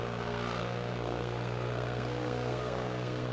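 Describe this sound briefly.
Vespa automatic scooter's single-cylinder four-stroke engine through a racing exhaust, running under steady throttle with a fierce, aggressive note.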